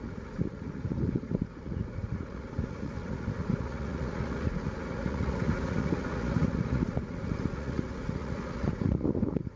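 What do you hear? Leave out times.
A vehicle engine idling with a steady low rumble and a few sharp clicks.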